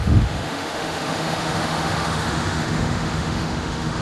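Outdoor ambience with wind rumbling on the microphone over a faint steady low hum, and a short low thump about half a second in.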